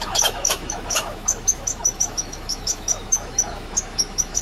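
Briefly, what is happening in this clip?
American red squirrels chattering at each other in a territorial squabble over food: fast runs of sharp ticks.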